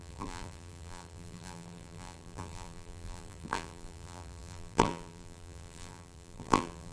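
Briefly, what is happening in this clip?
Metal spatula stirring and scraping crumbly raw banana fry around a frying pan.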